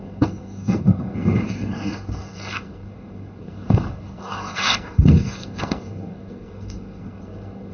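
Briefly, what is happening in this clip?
Pages and paper covers of an old paperback book rustling as it is handled, closed and turned over.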